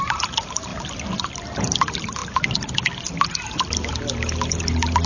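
Water trickling and splashing in a shallow stream, a steady rush dotted with many small, quick plops and drips. About four seconds in, a low steady hum comes in underneath and grows louder.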